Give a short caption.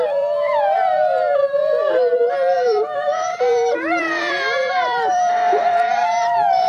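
Two white wolves howling together in a chorus of long, overlapping howls, one voice held at a steady pitch while the other slides up and down.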